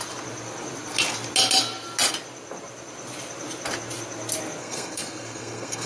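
Knife and tomato pieces clinking against a stainless steel plate and bowl while a tomato is cut. A cluster of sharp metallic clinks comes between about one and two seconds in, a couple of them ringing briefly, with lighter taps afterwards.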